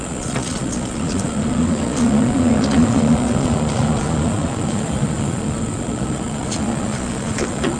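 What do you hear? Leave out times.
Metal tools and hardware clinking.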